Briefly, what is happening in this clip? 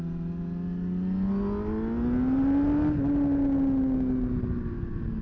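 Sport motorcycle engine running at a steady cruise under wind noise on the microphone.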